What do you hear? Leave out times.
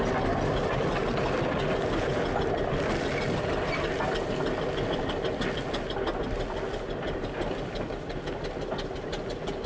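Foster steam traction engine running on the road with an even mechanical beat.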